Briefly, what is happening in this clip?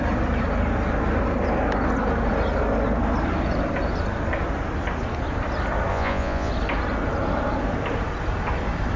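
Steady wind rumble on the microphone over faint outdoor background noise.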